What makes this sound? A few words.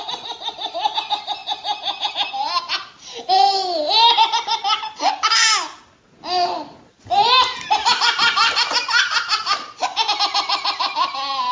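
baby laughter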